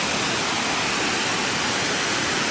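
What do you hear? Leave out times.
Waterfall: a steady, unbroken rush of falling water at an even level.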